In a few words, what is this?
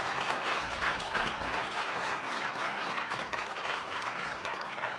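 applause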